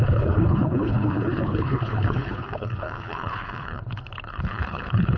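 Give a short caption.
Underwater sound of a diver breathing on a regulator.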